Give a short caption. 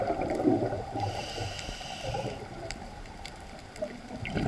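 Scuba regulator breathing underwater: a short hiss on each inhale.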